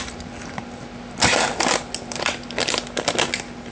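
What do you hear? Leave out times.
Clear plastic packaging bag crinkling as a squishy toy is handled inside it and pulled out.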